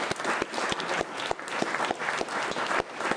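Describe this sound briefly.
Audience applauding in a lecture hall, many hands clapping steadily, with a few louder claps close to the microphone standing out.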